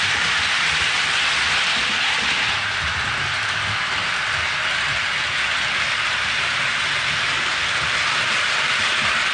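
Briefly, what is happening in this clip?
HO scale model freight train rolling on sectional track: a steady, hiss-like rush of wheels on the rails.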